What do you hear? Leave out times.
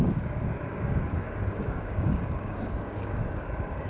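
Low rumble of a distant Boeing 737-800's CFM56 jet engines at taxi power, swelling and gusting unevenly as wind buffets the microphone.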